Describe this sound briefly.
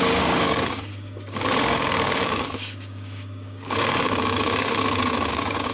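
Industrial sewing machine stitching upholstery seat-cover panels in three runs.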